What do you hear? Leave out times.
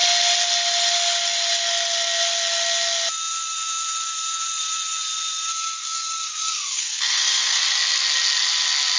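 Electric power tools working a metal rail in a series of short cut-together takes: an angle grinder with an abrasive disc and a rotary tool with a sanding drum. The motor whine is steady within each take and shifts pitch at every cut, wavering under load in places. It is preceded by a few light knocks as the part is handled.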